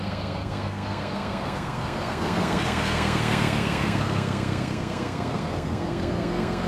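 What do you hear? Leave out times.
Boeing 777-300ER's twin jet engines running at taxi power as the airliner taxis and lines up on the runway: a steady rumble with a low hum that wavers in pitch.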